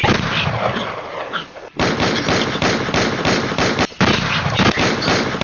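Rapid gunfire, several sharp shots a second. It breaks off abruptly about one and a half seconds in and again about three and a half seconds in, then starts again each time.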